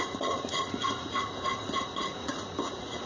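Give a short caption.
Metal spoon scraping and clinking against a nonstick pan as a sticky granola mixture is scraped out onto butter paper, with a short ring on some strokes.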